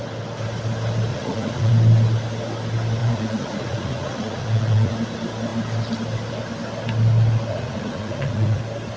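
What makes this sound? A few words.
commuter train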